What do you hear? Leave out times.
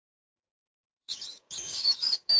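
Mouse squeaking.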